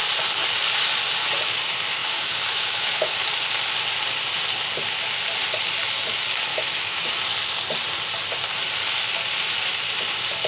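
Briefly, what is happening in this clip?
Chopped vegetables and dry spice powders sizzling in oil in a non-stick pan while being stirred with a wooden spatula: the masala being roasted with the vegetables. A steady hiss, with scattered light taps of the spatula.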